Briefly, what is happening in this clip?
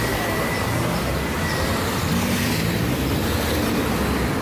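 Road traffic: cars and a van pulling away and driving past over the crossing, engines accelerating with tyre noise.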